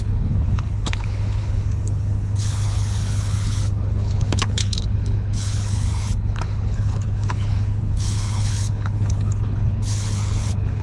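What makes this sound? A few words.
spray can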